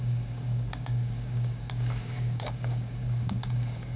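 Computer mouse button clicks, about six scattered over a few seconds, some in quick pairs, over a steady low hum.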